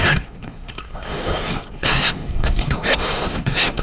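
Close-miked eating of spicy buffalo chowmein: chewing noodles, with short sharp clicks of a spoon or fork against the plate.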